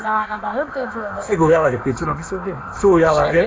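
A man talking continuously over a steady low background rumble.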